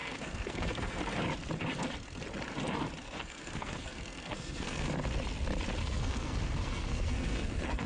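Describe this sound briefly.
Wind buffeting the microphone of a moving mountain bike, with the clatter and rattle of the bike rolling over a rough trail.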